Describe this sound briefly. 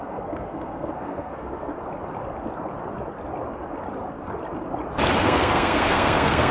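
Steady rushing water, edited in blocks.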